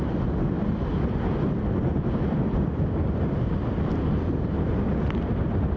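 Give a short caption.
Heavy, steady wind noise buffeting the microphone over choppy water.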